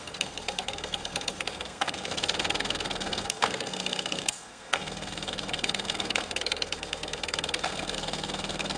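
Home-built pen plotter made from salvaged printer carriage assemblies drawing letters. Its carriage motors run in short bursts of steady pitch with a rapid fine ticking, sharp clicks come from the push solenoid lifting and dropping the pen, and there is a brief lull about four and a half seconds in.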